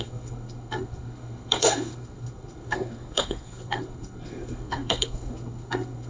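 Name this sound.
blanket controller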